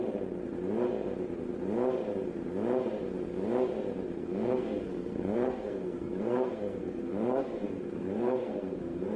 Silverstone Circuit, Towcester, UK - day of champions 2013 ... pit lane walkabout ...
day of champions ... silverstone ... rode lavaliers clipped to hat to ls 11 ...
East Midlands, England, United Kingdom